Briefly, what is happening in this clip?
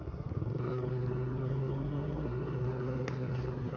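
Small motorcycle engine running steadily while riding.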